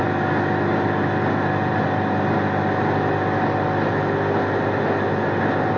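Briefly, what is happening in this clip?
Large engine lathe running steadily, spinning a big flanged steel shaft: a constant mechanical drone with several steady humming tones.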